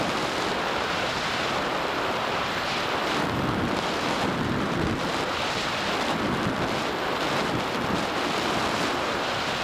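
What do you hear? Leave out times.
Steady, loud wind rush over an onboard camera's microphone on a low-flying RC model plane, with the plane's motor and propeller running underneath it.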